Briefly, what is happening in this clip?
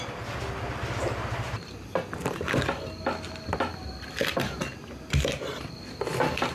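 Kitchen knife chopping cabbage leaves on a thick round wooden chopping block.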